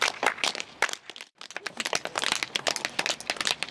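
Tap shoes striking plywood tap boards in fast, irregular runs of sharp taps, broken by a short silence about one and a half seconds in.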